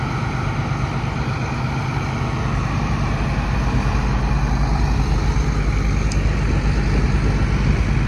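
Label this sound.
tractor engine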